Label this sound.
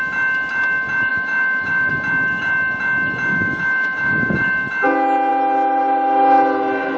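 train horn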